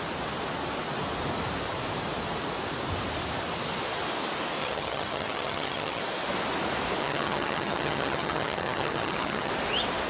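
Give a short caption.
Fast-flowing floodwater rushing through a street: a loud, steady rush of water.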